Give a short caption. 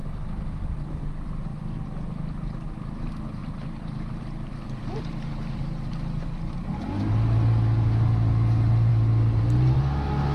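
Boat's outboard motor running at low speed.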